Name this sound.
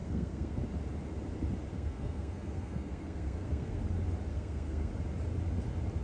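jet engine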